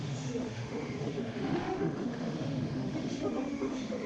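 Indistinct, overlapping voices over a steady background rumble, with no single clear word or event.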